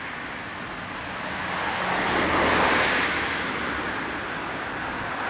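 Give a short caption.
Passing road traffic.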